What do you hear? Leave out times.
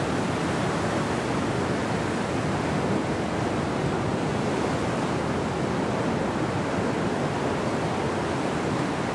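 Ocean surf.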